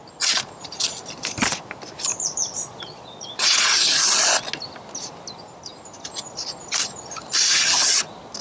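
Stainless bushcraft knife slicing through a sheet of paper in an edge-sharpness test: two cuts of about a second each, about three seconds in and near the end, with a few short ticks of the blade on the paper between them. A small bird chirps briefly about two seconds in.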